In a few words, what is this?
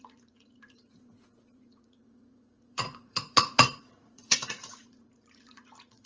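strainer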